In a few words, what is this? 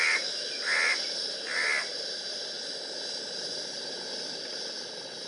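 crow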